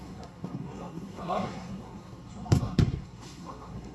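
A football being kicked and struck on artificial turf: two sharp, loud thumps of the ball about a third of a second apart near the end, a fainter thump earlier, over distant shouting of players.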